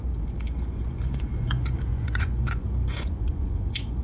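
Close eating sounds from steamed ba khía crab: a string of sharp cracks and crackles as the shell of the legs is bitten and pried apart by hand, with chewing in between. The sharpest crack comes near the end.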